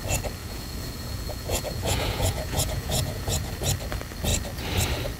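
Large tailor's shears cutting through suit-trouser fabric on a cutting table: a faint run of short, crisp snips, closer together in the middle, with light rubbing of cloth.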